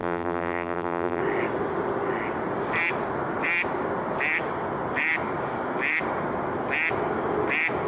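A duck quacking in a regular series: faint at first, then about seven loud quacks under a second apart from about three seconds in.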